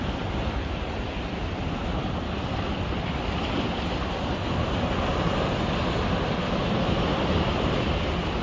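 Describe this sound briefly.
Sea surf breaking and washing over shoreline rocks, a steady rushing wash, with wind buffeting the microphone.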